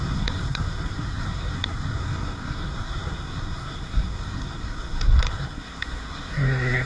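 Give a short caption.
AJS Tempest Scrambler 125's single-cylinder four-stroke engine running steadily as the bike cruises, with scattered sharp clicks.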